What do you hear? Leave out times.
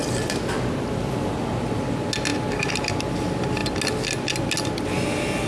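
Hand caulking gun being loaded with a Sikaflex sealant cartridge: a couple of separate metal clicks.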